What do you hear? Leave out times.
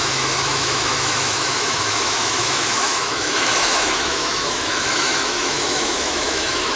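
Handheld hair dryer running steadily, blowing air onto hair close by.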